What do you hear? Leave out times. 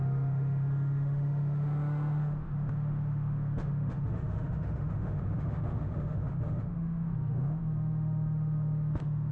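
Steady low exhaust drone of a 2013 Scion FR-S's flat-four engine at highway cruise, heard from inside the cabin, with scattered light ticks and knocks.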